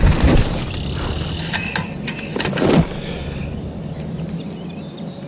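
Jacket fabric rubbing and rustling right against the camera microphone, with several sharp handling clicks; the loudest comes about three seconds in. After that, only a quieter steady hiss.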